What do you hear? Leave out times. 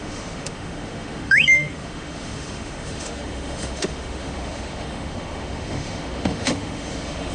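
Steady low vehicle rumble.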